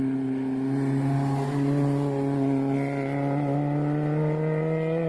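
Competition car's engine held at high revs under full throttle on a hillclimb, its note rising slowly and steadily for about six seconds as the car accelerates, then dropping off sharply near the end as the throttle comes off.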